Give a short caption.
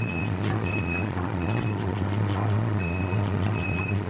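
2004 Link-Belt 330 LX excavator's Isuzu six-cylinder diesel running steadily while the machine moves.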